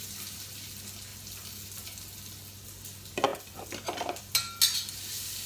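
Food sizzling in hot oil in a wok. From about three and a half seconds in, a spatula scrapes and clatters against the wok in quick strokes as the food is stir-fried.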